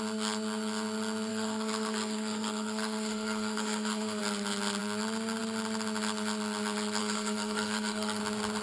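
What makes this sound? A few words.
drone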